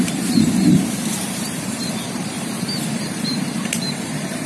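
Outdoor ambience: a steady low rumble with faint short high chirps scattered through it, a brief louder rustle early on and a single sharp click near four seconds in.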